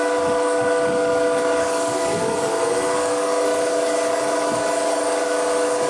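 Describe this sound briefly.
Weinig four-sided moulder's cutter spindle motors starting up one after another and running with a steady whine of several tones.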